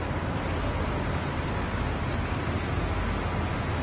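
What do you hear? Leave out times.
2005 Schraml topDRILL RX 240NC vertical glass drilling machine running idle with no glass loaded: a steady low hum under a constant even hiss, with a faint steady tone above.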